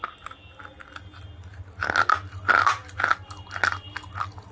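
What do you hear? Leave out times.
Close-miked crunching and chewing of hard, dry pink bars, sharp crisp cracks as the pieces break between the teeth. The crunching comes in dense runs.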